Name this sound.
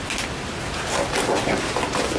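pouch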